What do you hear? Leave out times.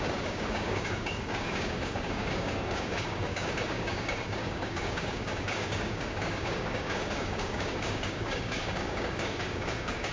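A freight train's cars rolling steadily across an overpass, their wheels clattering over the rail joints in a continuous dense clatter.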